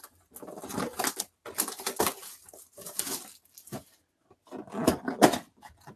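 Clear plastic shrink wrap being torn and crinkled off a cardboard trading-card box, in several short irregular bursts with brief pauses between them.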